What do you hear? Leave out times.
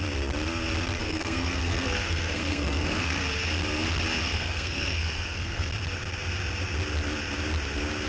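Dirt bike engine heard from the rider's helmet camera, revving up and dropping back again and again as it is ridden hard round a motocross track, over a heavy low rumble.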